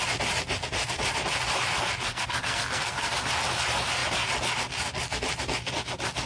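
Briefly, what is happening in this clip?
A stiff-bristled brush with a wooden handle scrubbing lathered cleaner into a white leather sneaker in rapid back-and-forth strokes.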